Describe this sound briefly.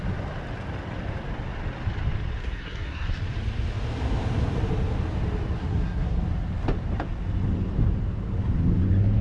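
Steady low rumble of a motor vehicle engine running, with a few sharp clicks, one of them a car door latch being opened.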